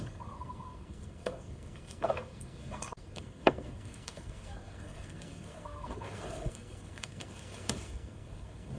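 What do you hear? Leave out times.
Kitchen knives cutting food: a blade tapping and chopping on a wooden board, and crisp water spinach stalks being cut through by hand.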